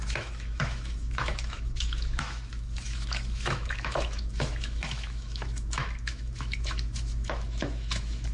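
Wooden spoon stirring diced raw sierra fish and red onion in a plastic bowl, with irregular knocks and scrapes against the bowl about once or twice a second.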